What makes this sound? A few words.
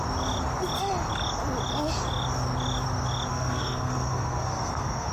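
cricket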